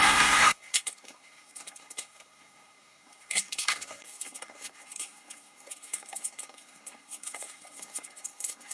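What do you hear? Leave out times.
Metal-cutting saw cutting aluminium extrusion.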